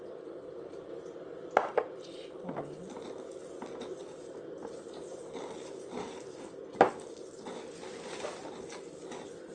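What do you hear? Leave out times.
Wooden pestle grinding in a ceramic suribachi mortar: a steady scraping rasp of wood working a paste against the bowl's ridged inside, with a few sharp knocks along the way.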